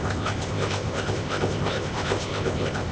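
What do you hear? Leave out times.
A spoon stirring heating milk in a pot, scraping and rubbing against the pot's bottom and sides in a steady run of soft scratches, over a steady low hum.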